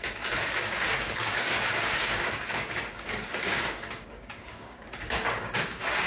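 Irregular rustling and clattering of objects being handled and moved, with a few sharp knocks, the loudest a little after five seconds in.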